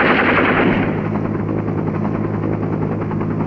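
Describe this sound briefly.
Long bursts of rapid machine-gun fire from a helicopter door gunner's machine gun.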